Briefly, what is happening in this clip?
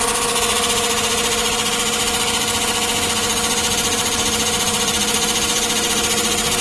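A bench gear pump and its electric motor running at a steady, constant speed: a continuous hum with several steady whine tones over a hiss of circulating water.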